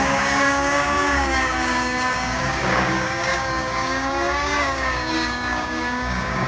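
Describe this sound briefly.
Nitro two-stroke glow engine of a SAB Goblin 700 RC helicopter running at flight speed along with its rotor, its pitch sagging briefly and recovering several times as the Maxx governor holds head speed through manoeuvres.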